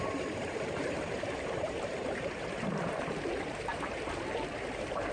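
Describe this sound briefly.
Creek water rushing steadily through an aluminium gold-panning sluice box.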